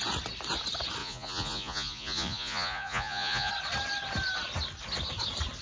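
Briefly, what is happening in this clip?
Horse's hooves thudding on soft dirt as it moves in circles on a lunge line, an uneven run of footfalls.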